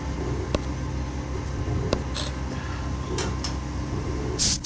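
Gas burner flame running with a steady rumble against an aluminium die, with a few light metallic clicks. Near the end come several short bursts of hissing.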